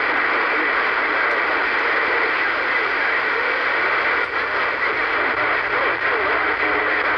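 CB radio receiver putting out steady static hiss, with faint, unreadable voices buried in the noise while the signal meter moves.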